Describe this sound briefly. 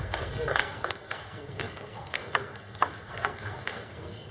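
Table tennis balls clicking off bats and tables in an uneven patter of sharp ticks, with rallies going on at several tables at once.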